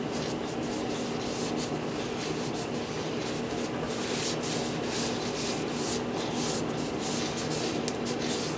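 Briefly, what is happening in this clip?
Terry-cloth towel rubbing over the rough surface of a concrete statue in repeated wiping strokes, clearing off sanding dust.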